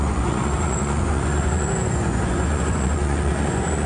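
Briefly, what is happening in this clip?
Canal express boat's diesel engine running steadily under way: a loud, unbroken low drone.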